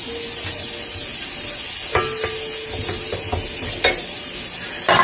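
Rubber spatula scraping and stirring meatloaf mixture on the flat beater and steel bowl of a KitchenAid stand mixer. There are a couple of light knocks, then a quick run of sharp clacks against the beater and bowl about five seconds in.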